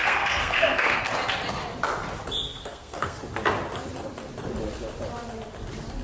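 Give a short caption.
Table tennis ball being played.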